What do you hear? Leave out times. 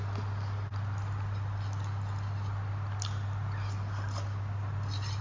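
Fingers mixing and squeezing rice with boiled vegetables and oil on a plate: short wet squelches and clicks, over a steady low hum.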